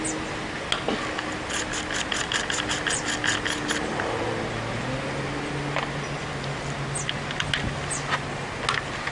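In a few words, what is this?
ratchet wrench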